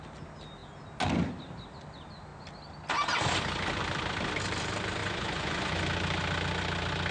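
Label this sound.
taxi engine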